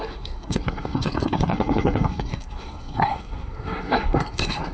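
A dog sniffing hard at dry leaf litter: a quick run of short snuffles, about ten a second, for a second or so. A single knock follows a little after three seconds.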